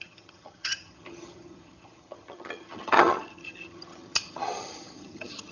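Light metal clinks and taps as a motorcycle's front brake caliper is handled and set over the steel crash bar, with a sharp knock about four seconds in.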